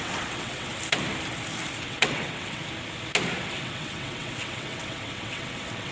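Site noise during concrete screeding: a steady rushing background with a faint hum, broken by four sharp knocks about a second apart in the first half.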